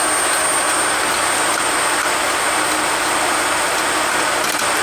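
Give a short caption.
Scattered light clicks and taps of small parts and tools being handled, over a steady background hiss.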